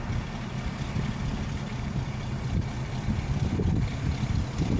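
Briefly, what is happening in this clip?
Mobile crane's diesel engine running steadily while it hoists the load, heard with wind buffeting the microphone in irregular low gusts.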